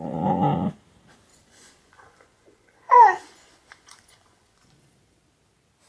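Husky 'talking': a low, rumbly grumble near the start, then a short whine falling in pitch about two and a half seconds in, the loudest sound.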